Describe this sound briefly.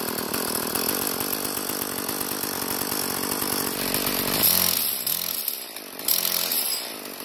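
Craftsman string trimmer's small two-stroke engine running on its own after a fuel-line repair.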